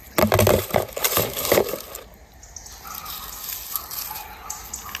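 Hand-handling noise from a small die-cast toy car and dry pine needles: a few sharp knocks and rustles in the first two seconds.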